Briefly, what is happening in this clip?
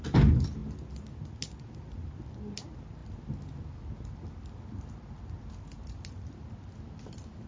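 Fire of dry twigs and sticks crackling faintly.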